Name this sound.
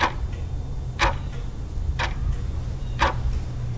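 clock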